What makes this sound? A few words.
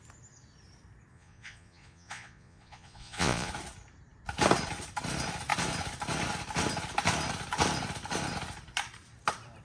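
string trimmer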